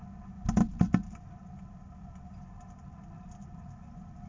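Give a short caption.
Steady low mechanical hum like an idling engine, broken by sharp taps on the clear feeder tray from a feeding northern cardinal.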